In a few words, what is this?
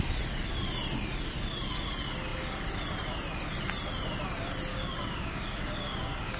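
fire alarm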